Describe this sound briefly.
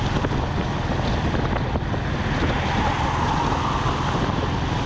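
Royal Enfield Classic's single-cylinder engine running steadily through its exhaust at highway cruising speed, heard from the handlebars along with wind and road noise.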